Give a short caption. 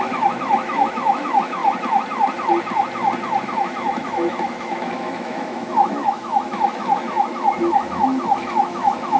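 Ambulance siren on a fast yelp.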